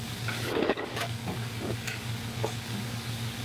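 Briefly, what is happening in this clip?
Mushrooms and garlic sizzling and frying in a stainless steel stockpot while a utensil stirs them, with scattered light knocks and scrapes against the pot.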